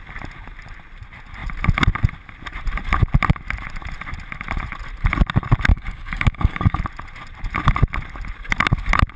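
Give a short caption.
Mountain bike descending a rocky trail: tyres crunching over loose stones, with rapid, irregular clattering and knocks from the frame, chain and suspension as it hits rocks, and wind rushing over the helmet-mounted microphone.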